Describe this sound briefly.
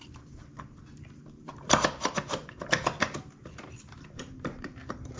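Light clicks and taps from the Yamaha RZ350's aluminium cylinders being wiggled down over the pistons and onto the case studs.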